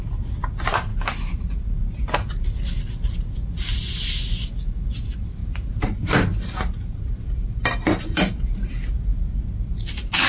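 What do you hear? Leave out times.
Loose paper scraps and old book pages being handled on a table: faint intermittent rustling and sliding of paper.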